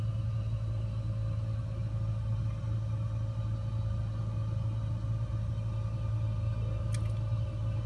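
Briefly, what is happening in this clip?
Gas fireplace burning.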